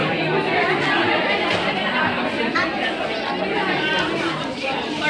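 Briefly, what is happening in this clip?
Indistinct chatter of many people talking at once, echoing in a large hall.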